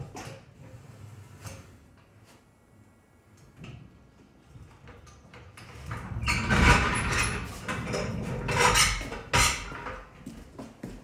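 Metal clinks and clanks from a floor jack and jack stands as the pickup truck is let down onto its wheels, with scattered clicks at first and a louder, busier run of knocks and rattling from about six to ten seconds in.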